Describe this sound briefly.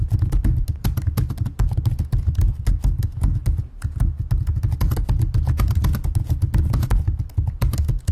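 Fast, continuous typing on a laptop keyboard: a dense run of key clicks.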